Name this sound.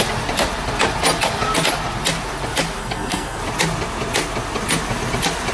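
knocking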